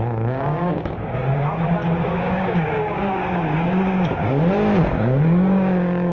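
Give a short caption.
Ford Focus RS WRC rally car's turbocharged four-cylinder engine revving hard, its pitch climbing and dropping again and again through gear changes and lifts, with tyre squeal as the car slides.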